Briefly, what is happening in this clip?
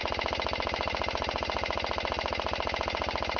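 Airsoft AK-74S replica firing full-auto.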